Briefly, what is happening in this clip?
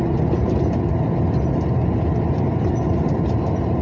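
Steady engine and tyre noise of a vehicle driving along the highway, with a hum that rises slightly in pitch later on.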